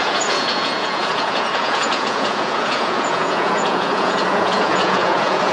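Wheel loaders and a crawler bulldozer working dirt and gravel: a steady diesel engine hum under a dense, even clatter with scattered metallic clicks.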